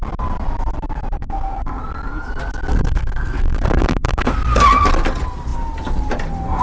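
Police cruiser's siren on a slow wail, sliding down and back up in pitch, heard from inside the car over loud engine and road rumble during a high-speed pursuit.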